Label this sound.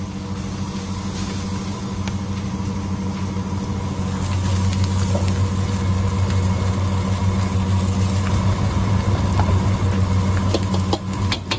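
wok and ladle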